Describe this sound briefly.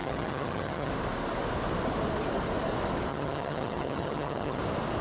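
Steady rush of fast-flowing river water, white water churning past the bank.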